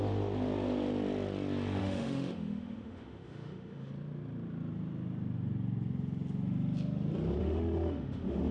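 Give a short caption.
Sanyang (SYM) China scooter engine running through a newly fitted fake Akrapovic exhaust as the scooter is ridden off and back.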